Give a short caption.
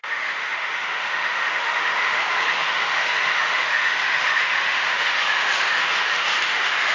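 OO gauge model train running on the layout's track, a steady rolling noise of wheels and motor.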